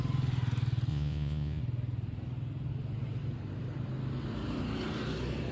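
A motor vehicle's engine running close by: a steady low throb, a little louder in the first couple of seconds, then settling.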